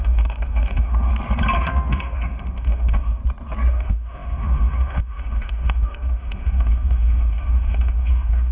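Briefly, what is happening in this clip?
Wind rumbling on a handlebar-mounted GoPro's microphone as a mountain bike rolls down a dirt singletrack, with the bike's clicks and rattles over bumps in the trail.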